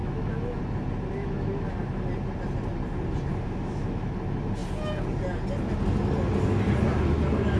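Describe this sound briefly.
Interior of a NABI 416.15 (40-SFW) transit bus heard from the rear seats: the diesel engine's steady running mixed with road noise.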